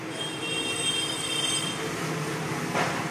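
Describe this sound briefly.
Steady machine hum with a constant low tone. Two faint clicks.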